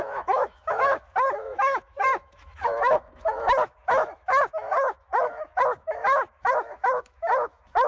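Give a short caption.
Walker coonhound barking treed: one long drawn-out howl.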